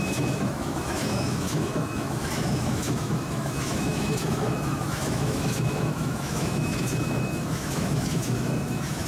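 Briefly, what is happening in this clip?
Fully automatic rotary-index screen printing machine running in production.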